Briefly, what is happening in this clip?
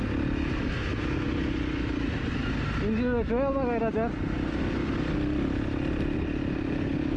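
Dirt bike's single-cylinder engine running steadily at moderate revs over a rough trail, its pitch drifting up and down with the throttle.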